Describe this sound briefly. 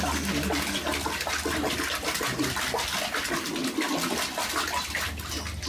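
Running water with continual small splashes, steady throughout.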